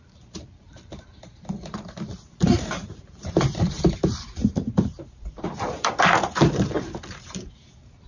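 Irregular rustling, scuffing and light knocking from hands handling craft pieces on a plastic-covered tabletop, loudest about five and a half seconds in.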